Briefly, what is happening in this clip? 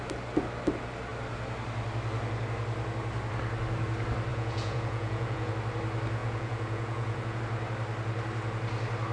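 A steady low mechanical hum.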